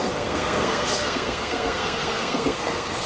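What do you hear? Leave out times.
Electric commuter train moving along the platform.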